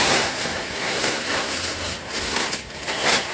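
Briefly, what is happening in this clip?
A large plastic bag rustling and crinkling with irregular sharp crackles as it is stuffed down inside a lightweight nylon backpack, the pack's fabric rustling with it.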